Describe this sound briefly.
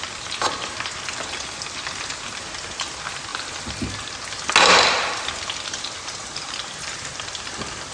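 Rolled potato taquitos frying in oil in a skillet.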